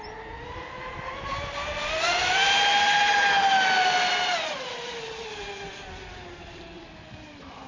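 Oxidean Marine Animal 2 RC catamaran making a fast close pass: its electric motor whine rises in pitch and grows louder for about two and a half seconds, holds at its loudest for a couple of seconds, then drops in pitch and fades as the boat runs away.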